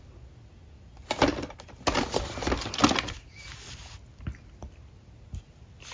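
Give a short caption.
A VHS tape in its cardboard slipcase being handled and turned over on a cloth-covered table.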